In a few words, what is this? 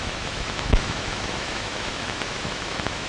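film hiss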